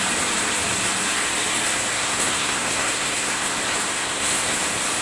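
Chopped onion sizzling steadily in hot olive oil in a steel kadai on a gas burner, the first stage of frying it to golden brown.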